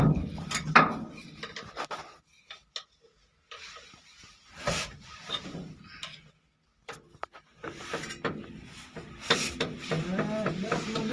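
Scattered rubbing, scraping and clinking of hands and tools on a diesel engine's fuel injection pump during pump-timing work, with short pauses between the noises.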